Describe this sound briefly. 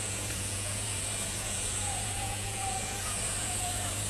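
Compressed-air paint spray gun hissing steadily as it sprays paint, with the steady low hum of the compressor motor underneath.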